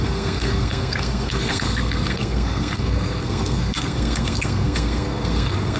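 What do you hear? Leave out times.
Broiled spiny lobster tails being torn apart by hand, the meat pulled from the shell: scattered small crackles and clicks of shell and wet squishes of meat over a low steady rumble.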